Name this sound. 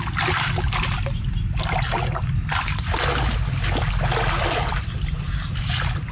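water splashing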